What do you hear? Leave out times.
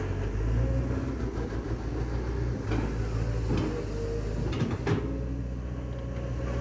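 Excavator's diesel engine running steadily under load while its hydraulics work the boom and bucket, with the bucket scraping and knocking in the soil a few times.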